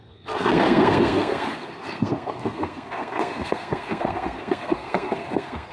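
Two swimmers diving into a pond, a loud splash about half a second in, then steady choppy splashing from their arm strokes and kicks as they swim a race away across the water.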